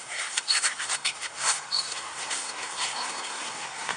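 Wheel brush scrubbing a soapy alloy wheel: a quick run of brushing strokes through about the first two seconds, then lighter, steadier scrubbing.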